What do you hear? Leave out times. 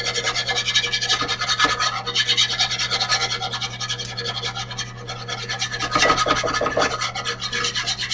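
Wire whisk scraping and clicking rapidly against a metal skillet as flour is whisked into hot oil for a gravy roux, with a steady low hum underneath.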